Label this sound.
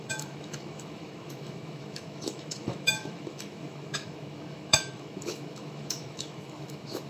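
spoon and bowl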